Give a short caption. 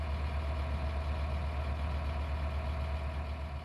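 Diesel-electric locomotive GM 64-0962-2 approaching.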